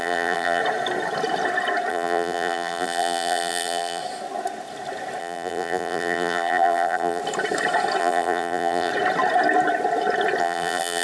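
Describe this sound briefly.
Scuba diver's regulator breathing underwater.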